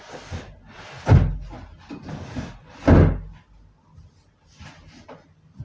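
Wooden folding legs of a homemade pool table being swung shut against the frame: two loud wooden knocks about a second and a half apart, with scraping and rubbing of wood around them and a few lighter knocks near the end.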